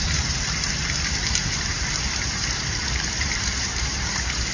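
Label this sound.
fountain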